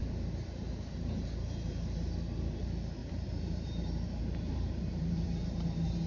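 Freight train rolling past at close range: a steady low rumble of the flatcars' wheels on the rails, with a steady hum that grows stronger in the last couple of seconds and a few faint ticks.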